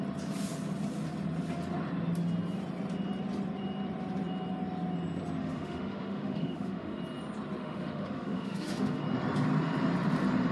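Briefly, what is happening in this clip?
Scania N113CRB city bus heard from inside the passenger cabin while under way.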